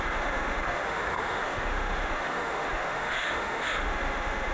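Steady rush of river current and wind on the microphone, with two short breathy hisses about half a second apart some three and a half seconds in.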